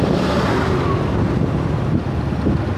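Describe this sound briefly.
Steady road noise of a motorbike ride in dense scooter traffic: wind buffeting the microphone over the low hum of motorbike engines.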